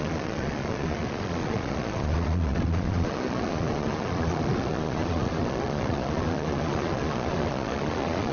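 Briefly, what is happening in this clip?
Ocean surf washing up a sandy beach: a steady rush of small breaking waves.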